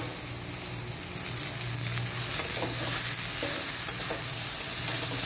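Freshly added pieces of ridge gourd and tomato sizzling steadily in hot mustard oil in a metal kadhai, with a spatula stirring them. A short loud burst right at the start as the vegetables land in the oil.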